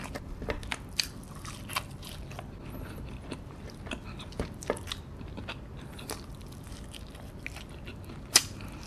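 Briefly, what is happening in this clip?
Close-miked eating of fried chicken: biting and chewing.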